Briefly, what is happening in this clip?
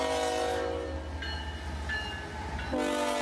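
Multi-chime air horn of a CN freight train's lead diesel locomotive sounding a series of blasts, most likely for a grade crossing as the train approaches.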